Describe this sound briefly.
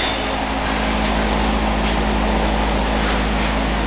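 Steady mechanical hum with hiss from machinery running.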